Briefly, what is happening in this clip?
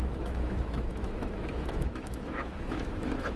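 Suzuki Jimny driving slowly along a rutted, muddy dirt track, heard from inside the cab: a steady low engine and tyre rumble with frequent knocks and rattles as the body and suspension take the bumps.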